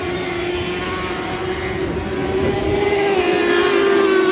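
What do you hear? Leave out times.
Winged Lightning sprint cars racing on a dirt oval, their engines revving up and down as they pass.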